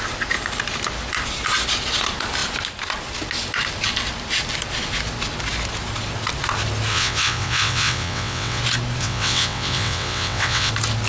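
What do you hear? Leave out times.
Handling sounds from reassembling Fat Shark FPV goggles: scattered sharp clicks and taps of the plastic case and strap.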